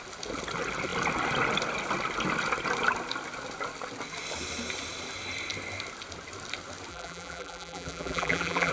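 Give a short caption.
Scuba diver breathing through a regulator underwater.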